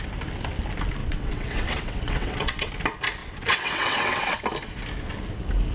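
Cordless drill with a socket adapter runs for about a second a little past the middle, spinning out a bolt from the drum sander's base. Around it are clanks and knocks of metal and wood being handled.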